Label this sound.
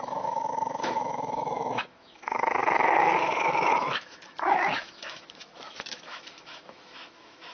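dog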